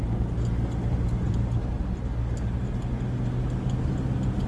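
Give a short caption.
Engine and road noise inside a moving Ford's cabin: a steady low drone with road rumble, and small light clicks and rattles scattered throughout.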